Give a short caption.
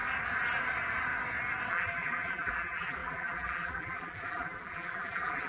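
A large flock of bar-headed geese calling all together in a dense, continuous chorus of honks.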